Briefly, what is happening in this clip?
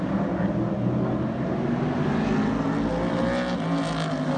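A field of short-track Super Truck race vehicles running flat out around the oval, a blend of several engines. Their pitch swells and sinks in long waves as the pack comes past.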